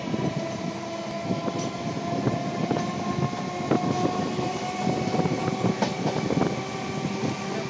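Running noise of a moving electric passenger train, heard from its open doorway: wheels clicking irregularly over the rails under a steady rumble, with a motor whine that rises slowly in pitch as the train picks up speed.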